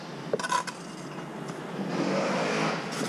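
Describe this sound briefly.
Bricklaying work on a scaffold: several short bouts of scraping and rubbing, with no voices.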